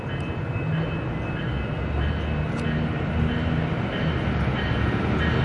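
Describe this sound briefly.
Brightline passenger trains sounding their horns and running by.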